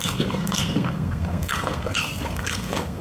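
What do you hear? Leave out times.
A person chewing big mouthfuls of spicy chowmein noodles eaten by hand, close to the microphone: a dense, irregular stream of wet mouth clicks.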